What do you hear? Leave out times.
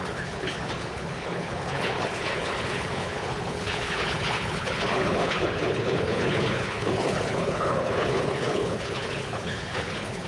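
Demolition excavator's hydraulic jaws crunching and tearing at a reinforced-concrete floor slab: a continuous loud clattering of breaking concrete and falling rubble, with irregular heavier knocks, over the machine's steady running.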